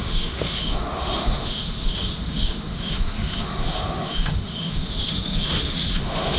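Insects chirping steadily, about two to three chirps a second with an occasional quick trill, over a low rumbling background.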